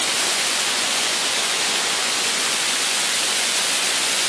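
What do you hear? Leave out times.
Waterfall pouring over rock ledges in a gorge.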